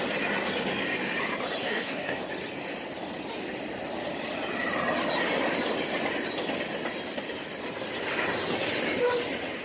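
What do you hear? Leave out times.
Cars of a manifest freight train rolling past close by.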